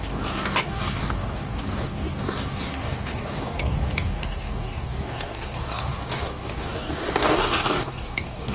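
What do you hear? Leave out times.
Pho bowls, spoons and chopsticks clinking, with wet liquid sounds of broth, over a steady background noise.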